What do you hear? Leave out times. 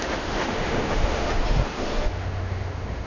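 Waves washing and splashing against the rocks of a jetty, with wind buffeting the microphone as a steady low rumble.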